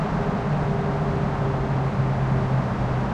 Freeway distant Ambience 405 West LA loop edlarez vsnr
Distant Ambience of 405 highway freeway West Los Angeles edlarez vsnr
405, 405-freeway, Ambience, cars, distant, freeway, highway, LA, Los-Angeles, traffic, west-LA